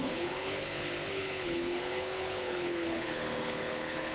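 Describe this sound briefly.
Burnout of a 1971 Chevelle's 505-cubic-inch big-block V8.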